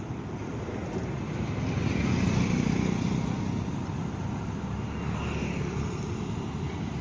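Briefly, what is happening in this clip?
Diesel engine of an Indian Railways OHE inspection car running as the car moves slowly along the track.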